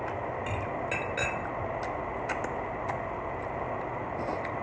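A metal fork clinking lightly against a glass baking dish a few times, the clearest clinks in the first second and a half, over a steady background hum.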